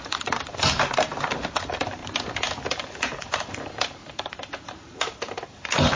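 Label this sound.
die-cutting machine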